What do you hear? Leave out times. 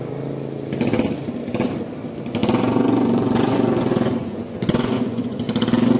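A small engine revving up and down in several surges as it passes close by, over a steady hum of traffic.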